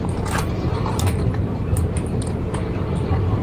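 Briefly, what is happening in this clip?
Grocery store ambience: a steady low machine hum, with scattered light clicks and packaging rustles throughout.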